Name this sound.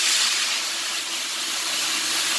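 welding arc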